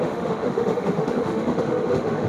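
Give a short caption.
Indian Railways passenger train running along the track, a loud steady run of wheel and carriage noise.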